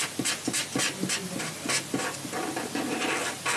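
Felt-tip pen scratching on paper in quick, short strokes as a letter is coloured in, with a brief soft rushing sound near the end.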